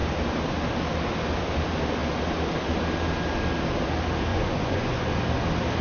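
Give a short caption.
Water-damage drying equipment running: air movers and commercial dehumidifiers making a steady rush of air with a low motor hum underneath.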